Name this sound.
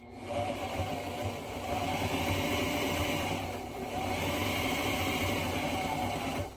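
sewing machine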